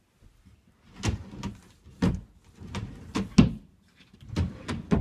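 A series of sharp knocks and clacks at an uneven pace, about nine of them, starting about a second in.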